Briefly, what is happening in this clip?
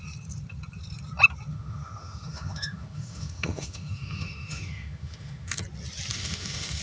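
Soft rustling and scattered small clicks over a low steady rumble.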